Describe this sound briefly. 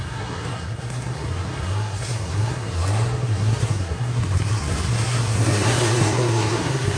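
Several demolition derby pickup trucks' engines revving hard as the heat starts.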